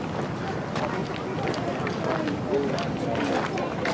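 Indistinct voices of people talking, not close to the microphone, with a few short sharp clicks scattered through.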